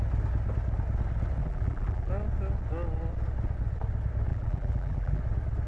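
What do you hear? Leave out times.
Harley-Davidson V-twin engine idling in neutral as the motorcycle coasts downhill on a gravel road, under steady wind rumble on a helmet-mounted microphone, along with tyre noise.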